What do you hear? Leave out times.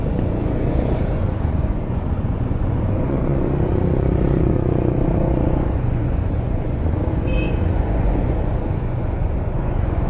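Honda Beat single-cylinder scooter riding along a road, its engine and the rush of riding noise steady throughout, with traffic passing.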